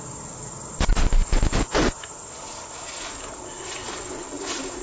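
Crickets chirping steadily in a high, even band. About half a second in comes a cluster of loud, sharp crackles and knocks lasting about a second, the loudest sound here.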